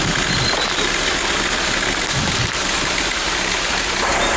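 Steady outdoor background noise picked up by a camcorder microphone, with a few faint clicks from the camera being handled.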